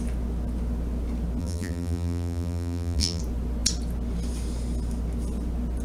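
Mouth sounds of someone chewing a bite of miniature waffle, with faint wet squishes and two sharp smacks a little over three seconds in, about half a second apart.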